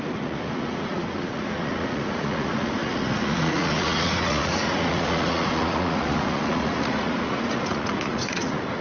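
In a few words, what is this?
traffic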